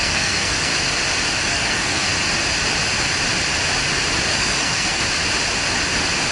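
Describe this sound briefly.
Small waterfall on a creek: a steady rush of water pouring over rock into a pool, even and unchanging.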